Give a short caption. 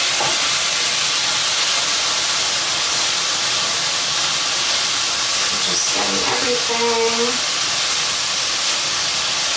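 Sausage pieces and broccoli florets sizzling steadily in a frying pan as the sausage is flipped over after browning on the first side, with occasional light clicks of the cooking utensil against the pan.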